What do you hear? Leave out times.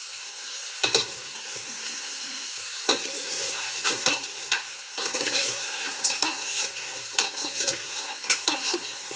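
Goat head meat sizzling as it fries in a metal pot, stirred with a metal ladle that scrapes and clinks against the pot again and again for most of the time.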